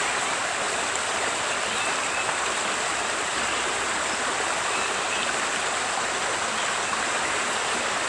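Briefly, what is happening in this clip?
Creek water flowing steadily, an even rushing sound with no breaks.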